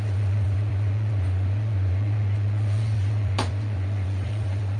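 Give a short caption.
A steady low electrical hum.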